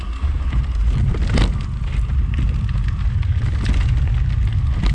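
Mountain bike riding down a dirt forest trail: a steady low rumble of tyres on the dirt and wind buffeting the camera's microphone, with about three sharp rattles of the bike over bumps.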